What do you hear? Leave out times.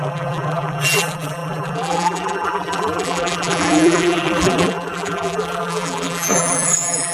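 Mack LR garbage truck engine idling steadily while plastic recycling tubs knock against the front-loader's carry can.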